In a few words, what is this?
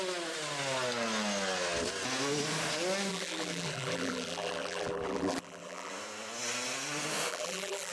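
dirt bike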